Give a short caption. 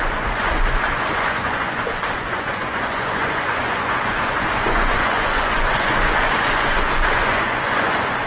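Steady rain falling, an even hiss, with a few brief low rumbles now and then.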